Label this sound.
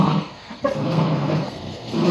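dog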